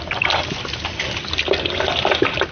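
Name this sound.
water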